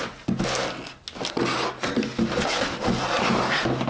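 A knife slitting the packing tape on a cardboard box, then the cardboard flaps being pulled open: scraping and rustling with several sharp knocks.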